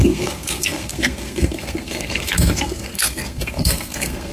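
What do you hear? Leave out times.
Close-miked eating sounds: wet chewing of spaghetti and spring rolls, with scattered short clicks and taps of forks on the plate.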